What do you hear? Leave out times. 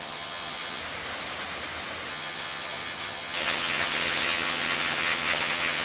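A multi-tiered cascading waterfall rushing steadily.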